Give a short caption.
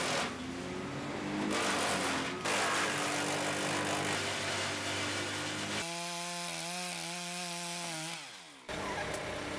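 Diesel engines of tree-work machinery running, heard in several short clips joined by cuts: a grapple excavator feeding branches into a wood chipper, and a telehandler handling logs. The engine pitch rises and falls briefly in one clip.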